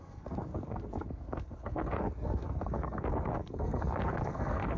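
Wind buffeting the microphone in a low rumble that grows stronger toward the end, with the walker's footsteps on brick paving.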